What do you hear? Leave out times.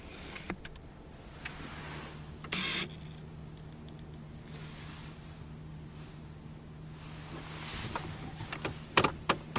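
Truck engine idling, heard from inside the cab as a steady low hum. A few short knocks and clicks come through.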